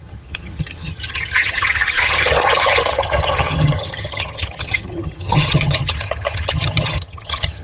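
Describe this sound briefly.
Liquid pouring and trickling from a tilted clay pot into a metal vessel, in three separate spells of splashing.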